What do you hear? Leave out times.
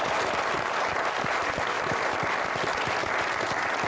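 Studio audience applauding steadily, a dense, even patter of many hands clapping.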